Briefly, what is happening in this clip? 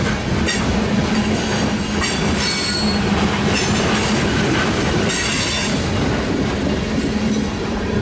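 Freight train's ballast hopper cars rolling past close by with a steady rumble of wheels on rail.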